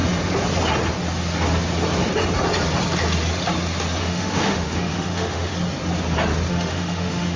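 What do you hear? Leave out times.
Hyundai ROBEX 290LC-9 excavator's diesel engine running steadily under working load. About a dozen separate crashes and crunches of brick and concrete come as the arm pulls down masonry.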